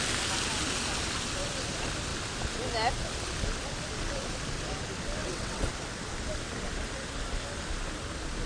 sortie parking opéra, Lyon, France - On va où là
Lyon sortie du parking de l'Opéra par l'ascenseur direction place Pradel. Je viens de récupérer mon DAT qui était en réparation, 2 micros shure BG 4.0 dans un bloc de mousse avec poignée spéciale enregistrement de la marche, enregistreur DAP1 Tascam. Extrait d'un CDR gravé en 2003.
France métropolitaine, France, 30 September 2003, ~12:00